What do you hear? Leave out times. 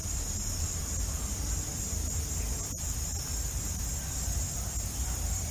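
Steady high-pitched chorus of insects with faint bird chirps, over a low rumble.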